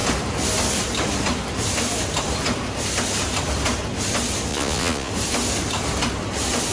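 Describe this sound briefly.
Cornetto cone filling machine running: a steady mechanical clatter.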